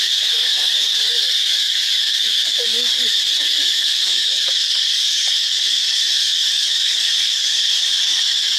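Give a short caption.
Insects chirring in a steady, continuous high drone, with faint brief wavering sounds lower down now and then.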